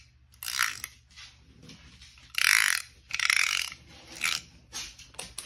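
Plastic fidget piece of an FX sensory bar worked by hand to show off its sound. It gives several short rasping bursts a second or so apart, then a quicker run of clicks near the end.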